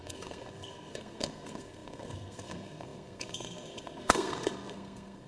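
Badminton rally: sharp racket strikes on the shuttlecock, the loudest about four seconds in as a jump smash, with short squeaks of court shoes on the floor between strikes.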